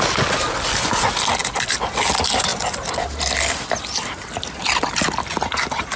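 Dog biting and gnawing at a white root vegetable in the ground: irregular crunches and sharp clicks.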